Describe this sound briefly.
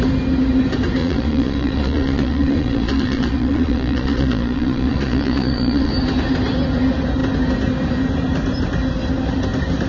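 Freight train's covered hopper cars rolling past a grade crossing: a steady, unbroken rumble of steel wheels on the rails, with a constant low tone running through it.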